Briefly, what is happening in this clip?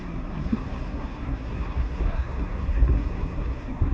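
Small speedboat's engine running at speed with a steady drone, over water rushing past the hull and heavy wind on the microphone.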